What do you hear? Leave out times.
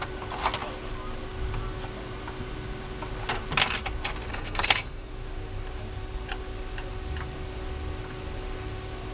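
Scattered small clicks and metallic clinks as a screwdriver, screws and a PS4 motherboard with its metal bracket are handled during disassembly, with a few sharper knocks as the board is lifted and set down. A steady low hum runs underneath.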